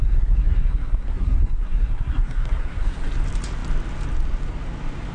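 Wind buffeting the microphone outdoors, a loud, uneven low rumble with a few faint ticks mixed in.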